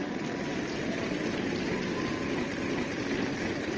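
Studio audience applauding and cheering, a steady wash of clapping with no break.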